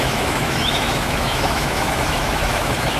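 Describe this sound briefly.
Steady rushing of a shallow stream flowing.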